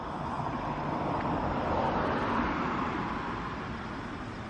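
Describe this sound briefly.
A car driving past on the street.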